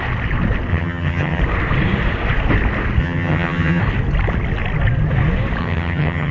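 Sea water sloshing and lapping around an action camera held at the surface, a steady wash of noise with no break.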